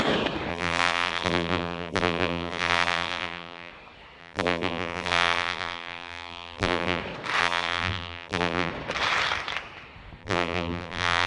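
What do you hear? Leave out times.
Firework display.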